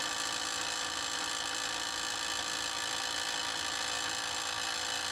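Electric air suspension compressor of a 1998 Lincoln Mark VIII, a new Dorman replacement assembly, running steadily with a motor whine and hum. It is powered through a jumper in place of its relay, and its running shows that the compressor is good and the relay is faulty.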